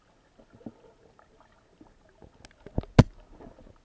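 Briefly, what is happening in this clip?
Muffled underwater sound picked up by a GoPro in its waterproof housing: faint sloshing and gurgling water movement, broken by a handful of sharp knocks.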